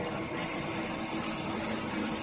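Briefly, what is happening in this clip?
Aluminium intercooler core builder machine at work.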